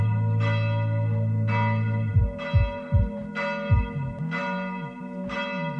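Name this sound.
bell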